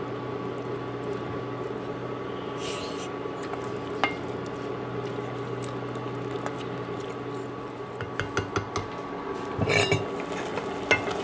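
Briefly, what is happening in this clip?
A spoon stirring curry in a pot, knocking and clinking against the pot over a steady background hum.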